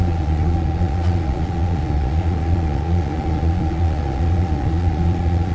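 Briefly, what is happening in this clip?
Steady machinery hum: a low rumble with a constant high whine running unchanged, with a few faint ticks.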